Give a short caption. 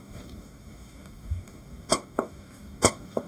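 Squeaker in a plush dog toy squeaking as a Yorkshire terrier bites down on it.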